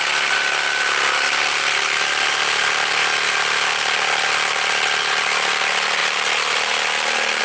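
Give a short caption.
Corded electric jigsaw sawing through a thick wooden plank.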